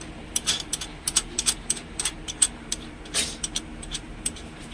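Irregular light metallic clicks as the nut is hand-turned along the threaded rod of an inner axle seal installer, drawing the tool in to press the inner axle seal into the differential housing. A steady low hum runs underneath.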